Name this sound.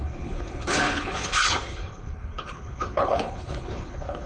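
screwdriver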